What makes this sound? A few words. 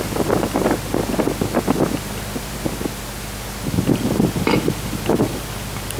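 wind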